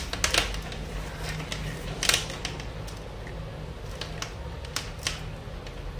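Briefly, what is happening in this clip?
Irregular plastic clicks and rattles of a tangled string of LED decoration lights being sorted by hand, as the small plastic bulb holders knock together and the wires are pulled through. A low steady hum runs underneath.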